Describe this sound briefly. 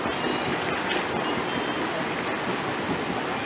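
A swimmer's hard flutter kick churning and splashing the water during an all-out sprint: a steady rushing splash.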